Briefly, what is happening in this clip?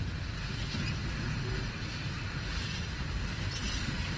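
Empty double-stack container well cars of a freight train rolling past, a steady low rumble of steel wheels on rail.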